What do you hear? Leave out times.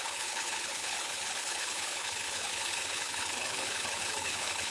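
Electric sabre saw (jigsaw) running steadily, its reciprocating blade cutting down into a raw butternut squash.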